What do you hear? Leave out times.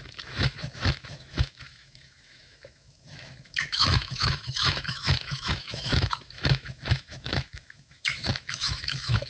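Close-miked chewing of semi-melted ice.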